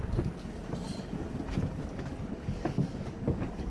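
Wind buffeting the microphone and water slapping against a small boat's hull, with irregular knocks and thumps scattered through it.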